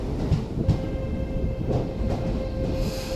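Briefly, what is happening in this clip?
Commuter train moving through the station: a steady rumble of wheels on rail.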